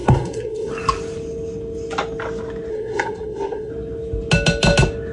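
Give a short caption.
Kitchen utensils knocking against a mixing bowl.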